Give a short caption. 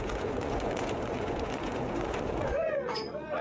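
A boat fire burning with a steady rushing noise and a low hum.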